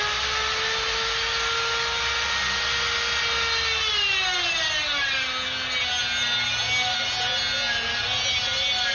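Electric angle grinder spinning up at the start and running with a steady whine. About four seconds in, its pitch drops and holds lower as the disc bites into a metal bar under load.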